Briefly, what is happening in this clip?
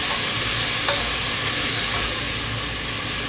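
Sliced onions and ginger-garlic paste sizzling in hot oil in a pressure cooker as a spoon stirs them, with a couple of light ticks of the spoon against the pot. It is the bhuna stage, frying the paste with the browned onions until it smells cooked.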